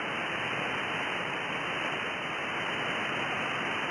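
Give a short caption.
Shortwave radiofax signal from Bangkok meteorological station HSW64 on 7395 kHz, heard through a receiver as a steady high tone over hiss.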